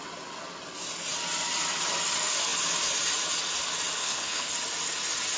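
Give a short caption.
Sawmill band saw cutting lengthwise through a coconut log.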